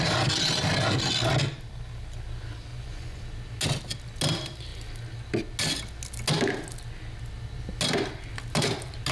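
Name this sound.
spoon scraping frost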